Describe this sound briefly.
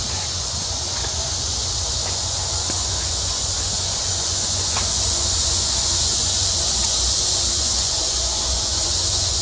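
Steady, high-pitched chorus of insects, with a low rumble underneath and a few faint ticks.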